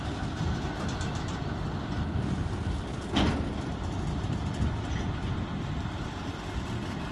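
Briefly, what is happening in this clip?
Loaded stone hopper wagons of a freight train rolling slowly past with a steady rumble, with a few sharp clanks from the wheels and couplings.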